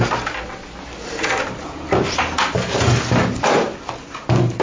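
A run of irregular wooden knocks and clunks, about ten in a few seconds, as objects and furniture are handled.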